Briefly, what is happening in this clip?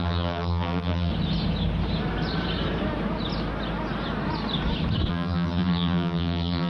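Eeve Toadi robotic lawn mower's motors humming steadily as it turns on the spot without moving off: the mower is stuck in one place.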